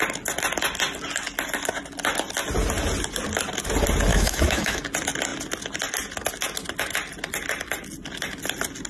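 A lovebird tearing at a foil-lined tea packet with its beak: quick, irregular crinkles and snaps of the packaging.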